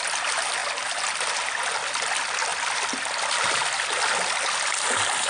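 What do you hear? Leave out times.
Pool water splashing under a swimmer's arm strokes.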